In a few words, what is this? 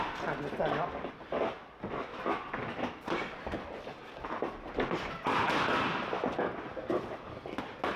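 boxing pads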